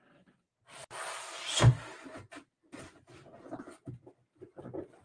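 Handling noise at a wobbly table: a rush of rustling and knocking, with one loud thump about one and a half seconds in, then scattered softer knocks and rustles.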